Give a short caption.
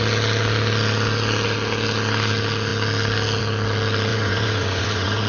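Farm tractor's diesel engine at full load, pulling a weight-transfer sled.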